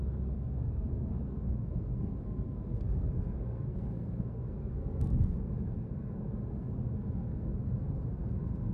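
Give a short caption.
Steady low rumble of road and engine noise inside a moving car's cabin, with a few faint clicks along the way.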